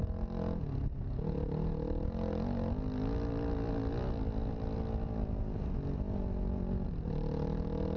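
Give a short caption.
Dirt bike engine running under load, the pitch climbing as it revs and dropping back several times as the rider shifts or rolls off the throttle.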